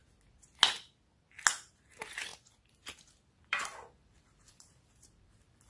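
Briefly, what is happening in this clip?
Irregular crackles and crinkles of a thin clear plastic slime container being handled while foam slime is pulled out of it by hand.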